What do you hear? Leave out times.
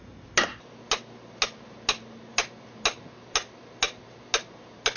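Sledgehammer striking an 8-foot copper ground rod through a 2x4 guide board, driving it the last foot or so into the ground.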